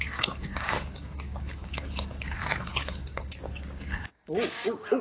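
A cat chewing a whole strawberry, with many quick wet crunching bites. A little past four seconds in, the bites cut off suddenly and a cat's wavering yowl starts near the end.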